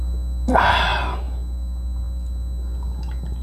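A sharp breathy exhale, the satisfied 'ahh' after a swallow of beer, comes about half a second in and dies away in under a second. A steady low electrical hum runs underneath throughout.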